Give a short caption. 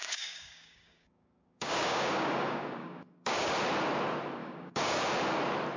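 Gunshots fired through a car windshield.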